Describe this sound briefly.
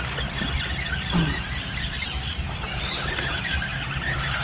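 Birds chirping high over a steady low hum, while a hooked bass is reeled in on a bent rod from the bow of a bass boat.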